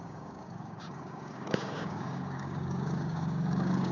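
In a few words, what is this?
ATV engine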